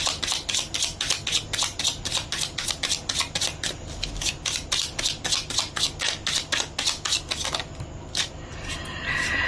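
A deck of oracle cards being shuffled by hand: a rapid run of soft card slaps, about six a second, that stops about seven and a half seconds in.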